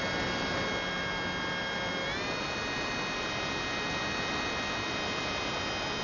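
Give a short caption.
FPV model aircraft's motor and propeller droning steadily, heard from its onboard camera with a constant rush of air over the microphone; the motor's whine steps up slightly in pitch late on.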